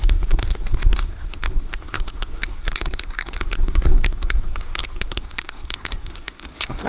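Hardware being worked off an antenna mast with hand tools: a rapid, irregular run of small clicks and taps over a low rumble.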